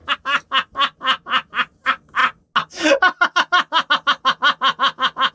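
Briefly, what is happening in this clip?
A man laughing hard.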